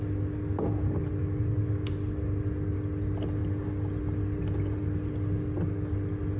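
Submersible aquarium pump running with a steady hum, with water trickling around it. A single sharp plop a little under a second in.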